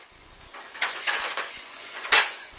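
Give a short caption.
Plastic baby push walker being shoved about and knocking into things.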